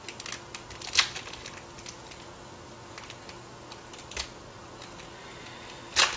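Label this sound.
foil wrapper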